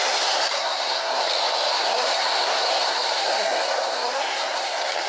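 Model electric train, a 060 EA locomotive pulling passenger coaches, running close by on sectional track: a steady rolling noise of its wheels on the rails.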